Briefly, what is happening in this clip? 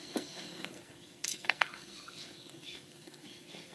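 Hands rummaging through a fabric fishing bag: a few short rustles and clicks of items being moved.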